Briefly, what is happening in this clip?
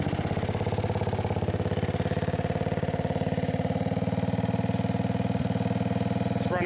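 1984 Honda ATC 200S's four-stroke single-cylinder engine idling steadily through a homemade exhaust. The note comes in abruptly and stays even, and the timing chain is not too loud now that it has been adjusted.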